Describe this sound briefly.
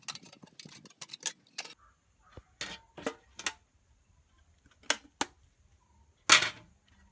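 Irregular metal clicks, scrapes and clinks of pliers and a screwdriver prying at the bent tabs of a rusty tin box, as its sheet-metal panels are worked apart and handled.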